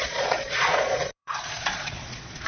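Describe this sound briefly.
Chapati cooking on a hot, oiled tawa griddle: a faint sizzle with a metal spatula scraping and pressing the flatbread against the pan again and again, over a steady low hum.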